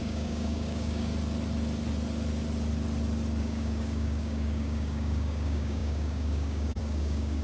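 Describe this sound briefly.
Motorboat engine running steadily under way, a low steady drone, with the rush of water and wake along the hull.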